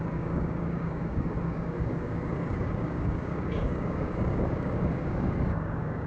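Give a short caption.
Motor scooter running at road speed, its engine hum mixed with wind noise on the handlebar-mounted microphone.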